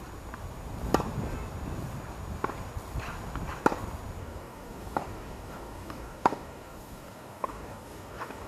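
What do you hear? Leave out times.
Tennis rally: sharp pops of rackets striking the ball.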